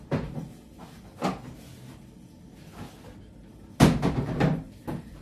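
Kitchen cabinet doors and drawers being opened and shut while someone searches for something: a few separate knocks, then the loudest bang about four seconds in with a short clatter after it, and another bang at the very end.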